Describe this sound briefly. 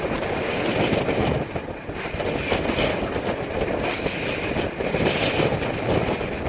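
Wind rushing over the microphone of a camera mounted on a moving road bike, mixed with the rumble of tyres on asphalt, with small knocks and rattles from the mount throughout.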